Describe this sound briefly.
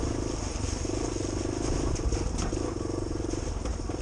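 Suzuki DR350SE single-cylinder four-stroke dirt bike engine.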